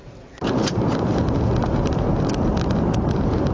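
Loud, steady road and wind noise inside a moving car's cabin, cutting in suddenly about half a second in.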